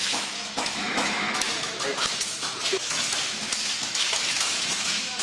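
Airsoft rifles firing rapid strings of shots, a dense clatter of sharp cracks, with taps and thuds of BBs striking the plywood walls.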